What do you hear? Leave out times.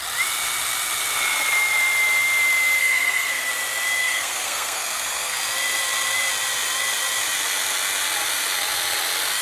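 Cordless DEKTON battery chainsaw cutting through a thick log, its electric motor and chain whining continuously as the chain chews through the wood.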